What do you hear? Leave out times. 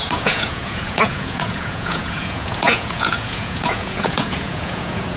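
Small hand hoe chopping into dry, clumpy soil: about ten sharp strikes at irregular intervals, with a longer pause before the last one.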